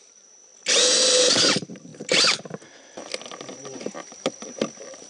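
Cordless drill spinning a hole saw through a plastic sheet in two short runs with a slightly rising whine, then a brief third burst. Faint clicks and handling follow as a rubber grommet is pressed into the new hole.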